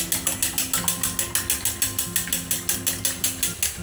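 Metal chopsticks beating raw eggs in a ceramic bowl, rapid even clicks against the bowl at about eight or nine strokes a second.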